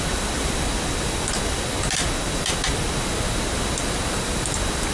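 Scattered clicking at a computer: about eight short clicks at irregular intervals, a pair close together near the middle, over a steady background hiss.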